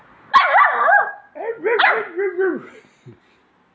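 American Staffordshire terrier puppy barking in two short runs of high, wavering barks. The first run starts about half a second in and the second about one and a half seconds in.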